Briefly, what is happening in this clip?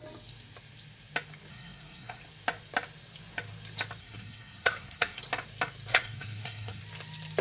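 Cooking oil sizzling in a non-stick wok, with scattered sharp crackling pops.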